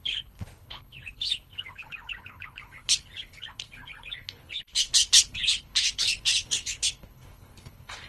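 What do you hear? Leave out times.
Budgerigars chattering and warbling in a run of soft chirps.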